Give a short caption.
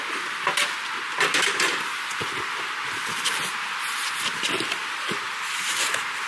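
A cardboard box being handled and its packaging searched as a boxed pipe oven is unpacked: scattered short rustles and knocks, in clusters, over a steady background hiss.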